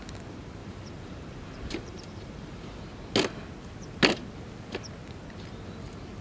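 A metal-legged folding camp table being opened out and set up: a few light clicks, then two sharp knocks a little under a second apart midway, and a faint click after them.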